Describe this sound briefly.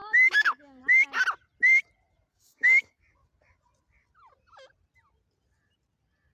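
Grey francolin (teetar) calling.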